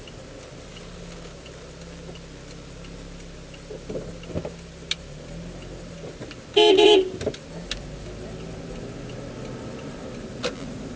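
Low steady hum of a car's engine and road noise heard from inside the cabin, broken about six and a half seconds in by one short, loud car horn honk of about half a second, sounded at a driver trying to run a stop sign.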